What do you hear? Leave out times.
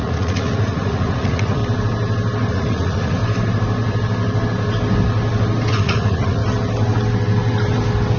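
Steady low mechanical hum of restaurant room tone, with a few thin steady tones above it and a few faint clicks.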